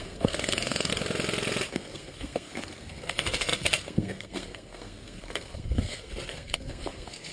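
Bursts of full-auto airsoft gunfire: a rapid, even run of clicks about a second long near the start and a shorter burst around the middle. Under them are footsteps and bodies brushing through tall grass.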